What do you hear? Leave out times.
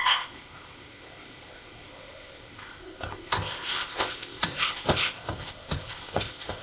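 Prawns sizzling in a stainless-steel wok with no oil.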